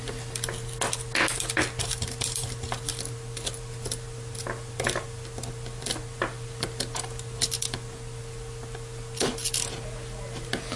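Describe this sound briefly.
Small sharp metal clicks and taps of a Phillips screwdriver working tiny washered screws out of an iPhone 4S's metal frame, with the loose screws and washers set down on a wooden bench.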